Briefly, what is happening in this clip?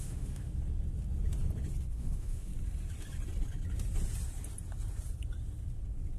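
GAZelle Next (GAZ-A65R52) minibus under way, heard from inside: a steady low engine and road rumble, with scattered short rattles and clicks.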